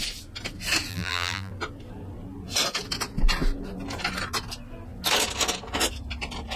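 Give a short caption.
Scattered light clicks, taps and scrapes from handling a steel tape measure against the truck box's front wall, with a few footsteps on the box floor.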